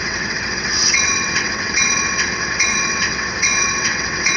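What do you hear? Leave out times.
Locomotive bell from a LokSound Select Micro sound decoder, played through the N-scale EMD E8B model's small built-in speaker.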